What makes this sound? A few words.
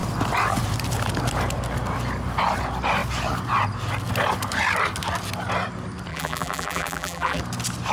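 dog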